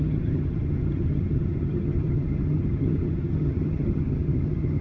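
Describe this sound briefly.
Steady cabin noise of a Boeing 737-800 in flight, heard over the wing at low altitude on the descent: a loud, even rumble of engines and airflow with a faint thin whine held high above it.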